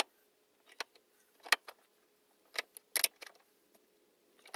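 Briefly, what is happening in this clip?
Long socket ratchet wrench clicking in short runs as it is swung back and forth on a fastener at the car's radiator support.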